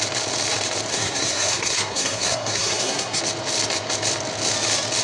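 Old 50-volt AC transformer humming steadily under heavy overload while driving current into a 12-volt sealed lead-acid battery. Over it is a hiss with irregular sharp crackles from the battery, which is boiling and venting as it is cooked by the AC.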